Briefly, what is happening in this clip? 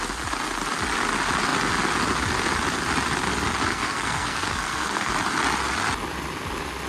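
Heavy rain pouring steadily as an even hiss.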